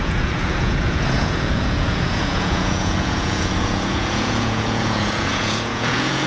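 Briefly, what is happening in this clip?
Allis-Chalmers D-19 Diesel tractor's turbocharged six-cylinder diesel engine running hard under load while pulling a weight-transfer sled.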